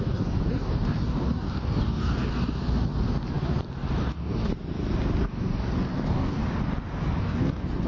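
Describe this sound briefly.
Road traffic on a busy street: cars and vans going by in a steady stream, with wind buffeting the microphone.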